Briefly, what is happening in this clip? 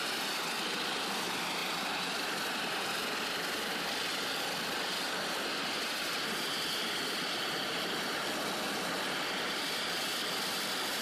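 NLB Spin Jet ultra-high-pressure water-jetting tool blasting the surface at 40,000 psi through its rotating nozzles: a loud, steady rushing hiss.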